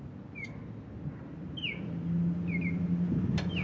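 A low steady hum that grows louder about halfway in, with a few short high chirps falling in pitch and a couple of faint metal clicks as a retaining clip is fitted on the mower deck bar.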